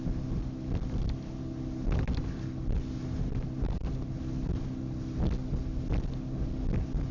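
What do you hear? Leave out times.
Motorboat engine running steadily at speed, its pitch holding even, with the hull knocking irregularly over the chop and wind noise on the microphone.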